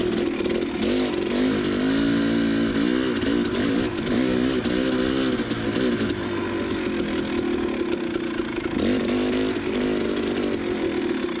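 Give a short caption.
KTM 300 XC two-stroke single-cylinder dirt bike engine running under load, its pitch repeatedly climbing and dropping as the throttle is worked on and off.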